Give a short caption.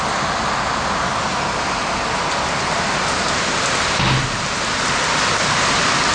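Heavy rain pouring down steadily on roofs and ground.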